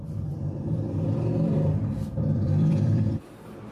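Electric sewing machine running as it stitches, a steady motor hum with a brief slack near the middle, then cutting off abruptly about three and a half seconds in.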